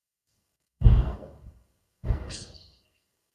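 A person sighing three times: once about a second in, again midway and once more, quieter, near the end. Each sigh starts suddenly and fades within about half a second.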